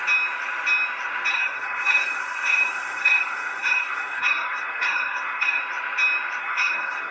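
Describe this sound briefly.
Sound system of an HO-scale MTH Milwaukee Road 'Little Joe' E72 electric locomotive model.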